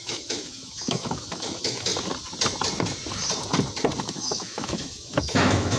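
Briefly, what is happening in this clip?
Irregular metallic clicks, knocks and rattles of hands and tools working on the clutch pedal bracket of an Isuzu D-Max under the dashboard, as the pedal assembly is refitted.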